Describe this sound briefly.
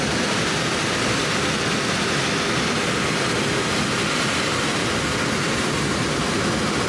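Steady rushing of air over an engineless glider in flight, heard from inside the cockpit.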